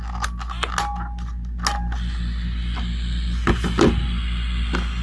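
Handheld microcassette recorder's mechanical buttons clicking as they are pressed, about seven clicks spread out, the loudest about four seconds in. A faint steady hiss sets in from about two seconds in.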